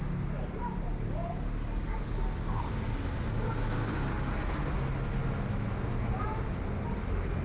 walking on the Road, Walking across the different streets, Environmental sounds, Traffic Sound, Motorcycle Sound, Pedestrian, Clammy cloudy, Binaural recordings, Zoom H4n+ Soundman OKM II
Zhongshan District, Taipei City, Taiwan, 10 February 2014